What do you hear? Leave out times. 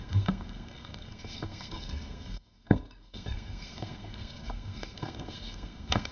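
Wire whisk folding whipped egg whites into egg-yolk batter in a glass bowl: soft wet mixing with irregular light taps and clicks of the wires against the glass.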